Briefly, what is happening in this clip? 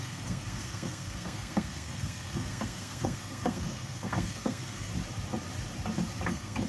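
Diced onions and mushrooms sizzling in a frying pan, with a wooden spatula stirring them and knocking against the pan irregularly.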